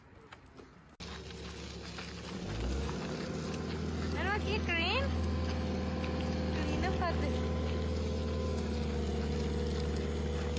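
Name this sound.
truck engine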